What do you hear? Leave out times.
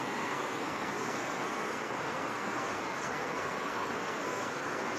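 Steady outdoor rushing noise.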